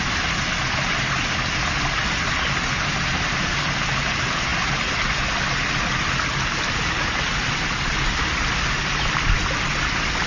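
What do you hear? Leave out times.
Steady rushing water, an even hiss with a low rumble beneath it, unchanging throughout.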